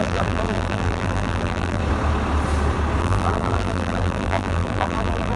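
Indistinct men's voices talking over a steady low rumble.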